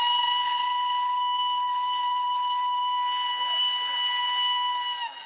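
Steam locomotive whistle blowing one long, steady blast of about five seconds, its pitch rising slightly as it starts and sagging as it dies away near the end.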